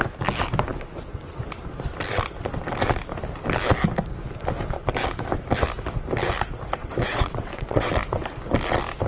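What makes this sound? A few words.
ratchet wrench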